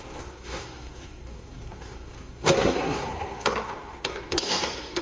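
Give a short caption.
Metal clinks and rattles of a wrench working a 14 mm bolt loose on a lawn tractor's steering assembly: a few scattered clicks.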